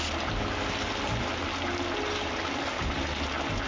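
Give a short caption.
A stew of meatballs and white beans in tomato sauce simmering in a pan over medium heat.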